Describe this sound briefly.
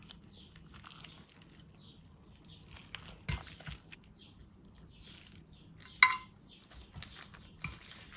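Kitchen sounds of food being prepared: scattered sharp knocks and clinks of utensils against pans and dishes.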